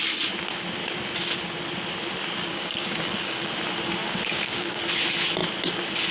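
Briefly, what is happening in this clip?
Instant noodles and sweetcorn sizzling in a hot wok, with a utensil clicking, knocking and scraping against the pan many times as they are stirred.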